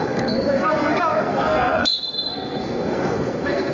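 Voices and shouts of spectators echoing in a school gymnasium as a wrestling bout gets under way, with sharp clicks and two brief high pings, one near the start and one about halfway through.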